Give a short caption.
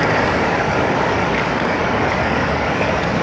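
Fast-flowing river rushing over rocks and small rapids: a steady wash of water noise.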